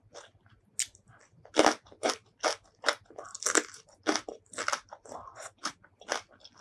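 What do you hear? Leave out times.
Close-miked eating.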